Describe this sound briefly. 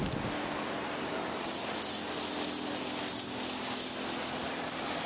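Large drum-type dyno cooling fan blowing steadily with a low hum. Scattered sharp metallic clicks and clanks from tie-down ratchet straps being fitted to the car.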